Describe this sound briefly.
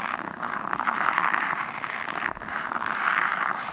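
Shaving cream foam squishing close to the microphone: a continuous crackle of many fine pops that swells and eases in loudness.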